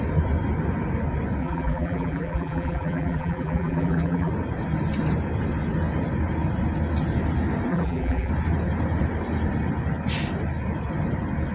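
Steady road and engine noise inside the cabin of a moving car at highway speed. A brief hiss comes about ten seconds in.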